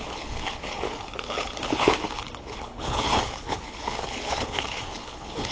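Plastic bubble wrap being handled and pulled apart by hand, crinkling with irregular rustles and small crackles.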